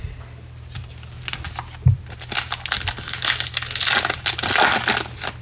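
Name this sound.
card pack wrapper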